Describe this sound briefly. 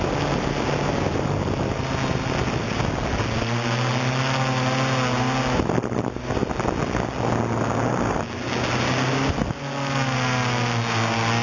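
Octocopter's eight motors and propellers humming in flight.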